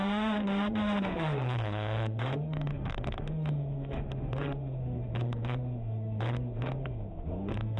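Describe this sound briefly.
Rally car engine heard from inside the cabin, revving hard and rising and falling in pitch through gear changes.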